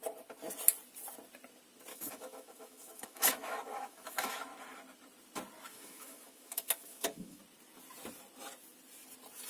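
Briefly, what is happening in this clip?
Hands handling a rigid cardboard gift box and its clear plastic cover and inner tray: irregular taps, clicks and rubbing as the packaging is opened and lifted apart.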